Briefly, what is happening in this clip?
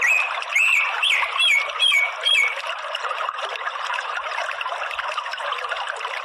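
Cucak ijo (green leafbird) calling in two runs of quick, sliding chirps.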